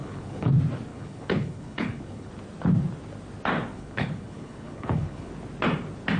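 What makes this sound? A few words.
footsteps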